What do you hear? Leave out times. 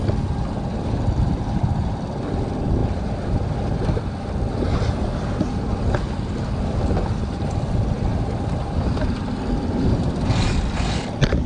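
Wind buffeting the microphone over the rush of water along the hull of a small sailboat under way.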